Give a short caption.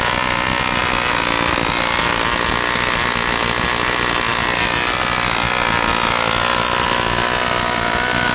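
1947 Foster .29 rotary-valve model two-stroke engine, converted from spark to glow ignition, running at high speed on a propeller on 0% nitro fuel.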